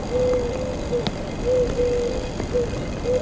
Route de marestaing, Monferran-Savès, France - Lockdown 1 km - noon - angelus rings (East)
Recorded during first lockdown, in the field near the road (1km from the church was the limit authorized).
Zoom H6 capsule xy
Drizzle and mist.